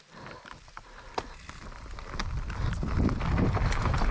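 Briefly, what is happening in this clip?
Mountain bike riding down a rocky dirt trail.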